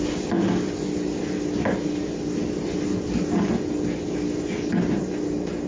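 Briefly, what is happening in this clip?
Kitchen knife slicing tomatoes on a wooden cutting board.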